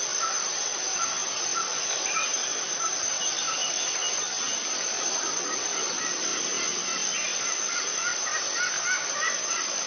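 Steady high-pitched drone of insects in the background, with a continuous run of short chirping calls from a bird, repeating about three times a second.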